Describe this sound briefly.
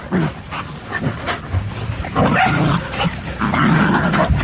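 Puppies barking during rough play, in short irregular bursts with brief lulls between.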